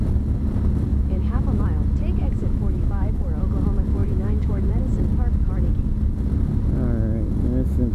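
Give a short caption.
Honda CTX1300 motorcycle cruising at steady highway speed: a constant low drone of its V4 engine mixed with road and wind noise, with no change in pace.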